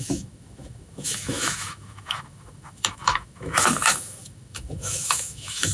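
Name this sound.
paper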